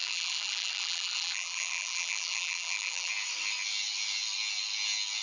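Angle grinder grinding down a weld on steel square tubing: a steady, high-pitched grinding noise that cuts off suddenly near the end.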